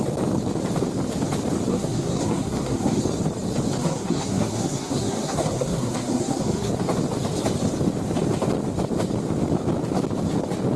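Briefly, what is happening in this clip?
Steady rumble of a carriage running on the rails behind a BR Standard 9F steam locomotive.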